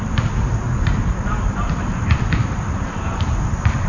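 Footsteps on grass and pine-needle ground, irregular soft steps about one to two a second, over a low rumble of wind on the microphone and a steady high hiss.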